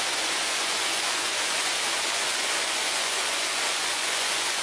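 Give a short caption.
Steady, even hiss with no distinct sounds in it, strongest in the upper range.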